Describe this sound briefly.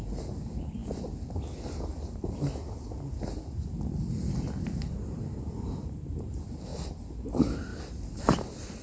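Feet shifting and stepping in dry fallen leaves, faint crackling rustles over a low steady rumble.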